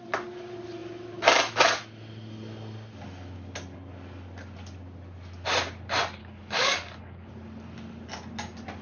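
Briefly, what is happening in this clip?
Metal clicks and clinks of hand tools and bolts on an air compressor's motor housing as its rear-cover bolts are taken out. The sharp knocks come in short clusters.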